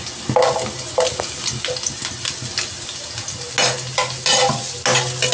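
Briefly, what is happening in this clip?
Ginger and red onion sautéing in hot oil in a nonstick wok: a steady sizzle, with a spatula scraping and tapping against the pan.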